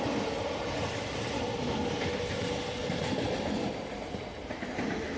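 Electric local train passing close alongside on the next track, its carriages rushing by with wheels clattering over the rails, heard from another moving train. The noise eases gradually.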